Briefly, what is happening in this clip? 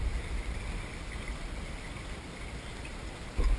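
Water lapping around a plastic kayak hull over a steady low rumble.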